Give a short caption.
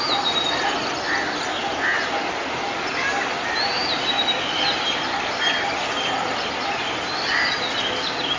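Birds calling over faint, steady outdoor background noise.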